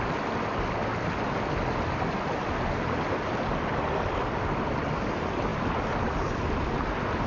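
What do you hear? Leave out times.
Shallow rocky creek rushing over stones close to the microphone, a steady wash of water.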